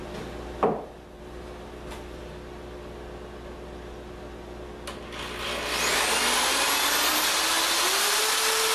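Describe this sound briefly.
Hand-held electric drill boring a half-inch hole through quarter-inch steel plate with a cobalt bit: a loud, steady grinding scrape, with the motor's pitch sagging and recovering under load.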